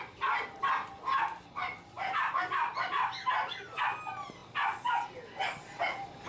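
A puppy yapping over and over, short high-pitched barks about two to three a second.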